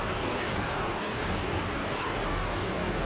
Soundscapes > Indoors
Recorded with H1 Essential